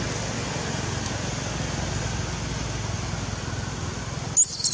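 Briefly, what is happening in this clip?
Newborn macaque squeaking: scattered short, high-pitched squeals and chirps.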